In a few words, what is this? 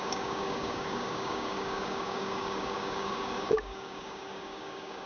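motorcycle engine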